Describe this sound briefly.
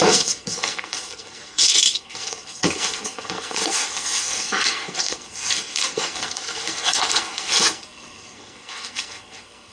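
Cardboard box being opened by hand: scattered sharp crackles and tearing as tape and flaps are pulled back.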